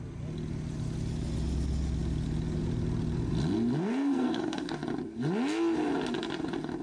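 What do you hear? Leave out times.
Porsche 911 (991) 3.8-litre flat-six engines with aftermarket performance exhausts, stationary.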